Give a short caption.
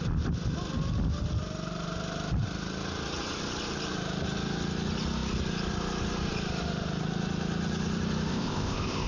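Go-kart's small engine running hard, its pitch rising and falling over and over as the kart speeds up and slows through the corners.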